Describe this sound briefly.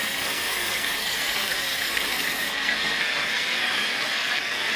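Band sawmill running with its blade cutting lengthwise through a large log: a steady, unbroken machine noise with a high whine over a hiss.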